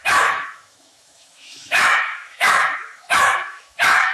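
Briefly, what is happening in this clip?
A puppy barking at a Roomba robot vacuum: seven loud barks, two in quick succession.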